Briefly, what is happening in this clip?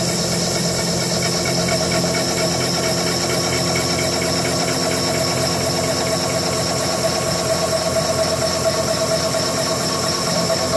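Large CNC mill's 160 mm milling head cutting metal: a loud, steady machining noise with several constant tones.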